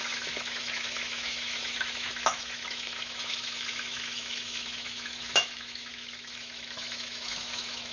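Oil sizzling and frying in a cast-iron skillet as browned oxtail pieces are lifted out with a fork. Two sharp metal clinks of the fork, about two and a half and five and a half seconds in.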